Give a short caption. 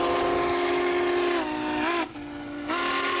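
Steam locomotive's chime whistle sounding a chord of several notes over the noise of a passing train.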